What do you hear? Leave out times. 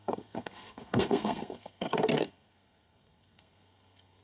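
Hard plastic clicks.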